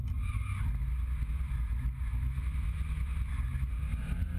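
Nissan 200SX drift car's engine running hard, heard from inside the cabin, its pitch stepping up and down as the throttle is worked.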